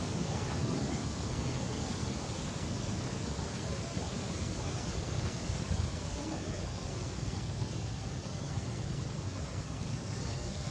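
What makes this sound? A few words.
noise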